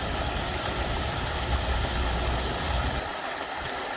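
Small mountain stream running down over rocks: a steady, even rush of water.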